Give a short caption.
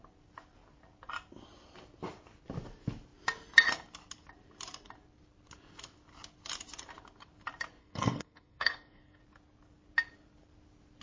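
Intermittent metallic clinks, clicks and scraping from a thin homemade steel bracket, bolts and hand tools being fitted against the harmonic balancer of a Volvo V8 engine. A faint steady hum runs under it.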